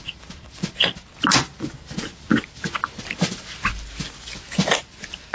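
Hobby knife cutting into a leather wallet, then the leather layers pulled and peeled apart by hand: irregular short scratches and snicks, the loudest a little under one and a half seconds in and about four and a half seconds in.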